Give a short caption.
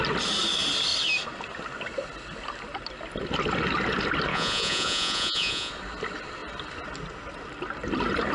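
Scuba diver breathing through a regulator underwater: a hiss on each inhale.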